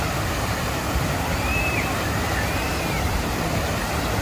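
Steady rushing outdoor background noise, with a few faint, short high chirps about one and a half to two and a half seconds in.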